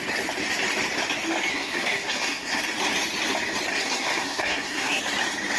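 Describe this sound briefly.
Freight train cars rolling past: steel wheels on the rails give a steady clatter thick with rapid clicks, with no break.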